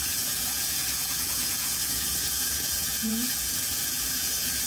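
Bathroom sink tap running steadily. A short voiced sound, a brief hum, comes a little over three seconds in.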